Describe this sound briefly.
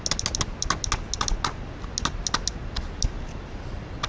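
Plastic stylus tapping and clicking on a pen tablet during handwriting: faint, irregular light clicks, often several in quick succession.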